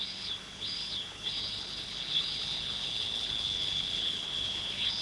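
High-pitched chirping call: two short notes, then one long drawn-out note of about three seconds, then another short note near the end, over a low steady hum.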